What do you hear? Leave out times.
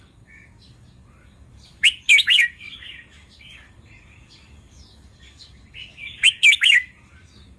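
Red-whiskered bulbul singing.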